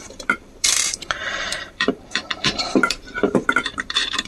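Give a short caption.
Scattered small metal clicks and clinks of a screwdriver and tiny Torx screws being worked and set down while a hard drive's control board is unscrewed.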